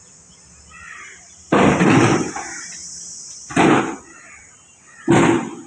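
Three loud bangs about two seconds apart, the first about one and a half seconds in, each dying away over a fraction of a second, with fainter short sounds between them.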